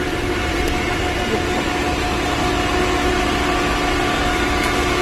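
Steady mechanical hum of store refrigeration and ventilation, a constant drone with a few unchanging tones.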